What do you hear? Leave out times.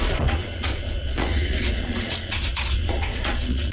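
Wet hands kneading and shaping raw minced-meat mixture in a plastic bowl: soft squishing and patting.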